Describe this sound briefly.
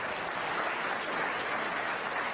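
Audience applause.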